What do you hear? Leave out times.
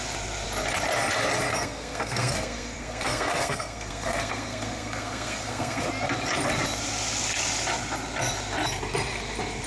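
Tracked excavator's diesel engine running steadily while its steel bucket digs and scrapes into soil and roots around a tree trunk. Repeated knocks, scrapes and cracks come over the engine's hum.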